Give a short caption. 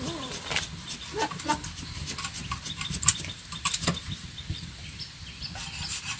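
Puppies whining and whimpering in short rising and falling cries, in two clusters, mixed with scattered faint clicks and knocks.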